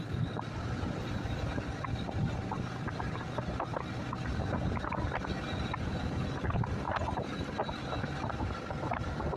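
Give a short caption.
Wind buffeting the microphone of a moving Yamaha motorcycle in irregular gusts, over the steady running of the bike and road noise.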